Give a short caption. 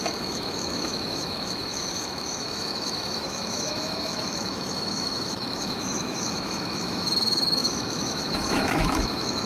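Crickets chirping steadily in the background.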